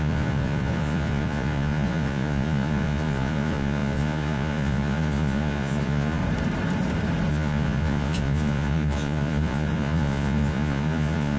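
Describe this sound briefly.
Steady airliner cabin noise during taxi: the jet engines at idle giving a constant low hum under an even rush of noise.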